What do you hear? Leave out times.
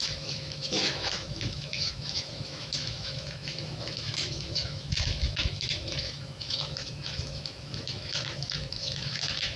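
Plastic sachets of sweetened condensed milk crinkling as they are handled, squeezed and torn open: scattered quiet rustles and crackles.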